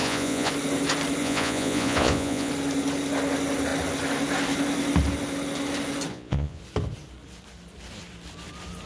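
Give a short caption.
Steady mechanical hum with a constant low tone under loud noise, broken by occasional knocks.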